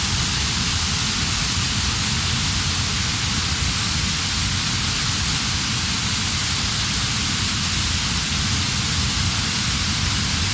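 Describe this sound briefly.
Small waterfall pouring onto rocks: a loud, steady rush of falling water, a bright hiss over a deep rumble, unchanging throughout.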